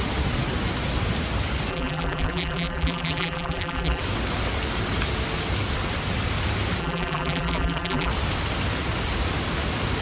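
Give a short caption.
Steady rain falling.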